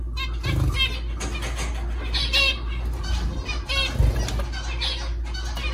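Zebra finches calling: a run of short, repeated chirps, several a second at times and loudest about two and a half seconds in, over a low steady hum.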